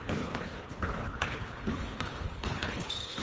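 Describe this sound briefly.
Basketball being dribbled on a hard court, the bounces coming at an irregular pace.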